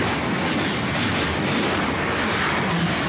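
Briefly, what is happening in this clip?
ICE high-speed electric train passing at speed.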